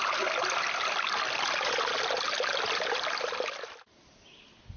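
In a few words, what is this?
stream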